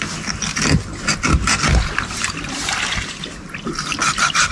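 A knife scraping and cutting along a barracuda on a cutting board, with a few knocks against the board. The loudest is a sharp knock about two seconds in, and the scraping picks up near the end.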